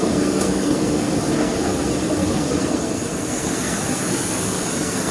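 Steady drone of an Airbus A319 parked on stand before departure, with a constant low hum and a faint high whine; it eases slightly about halfway through.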